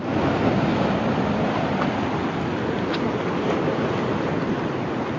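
Sea surf breaking and washing over shoreline rocks: a steady rush of water that cuts in abruptly just after the start, with a couple of faint clicks.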